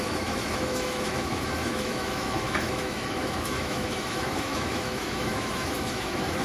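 John Deere tractor and Claas Quadrant large square baler running steadily as the baler picks up a row of wood chip.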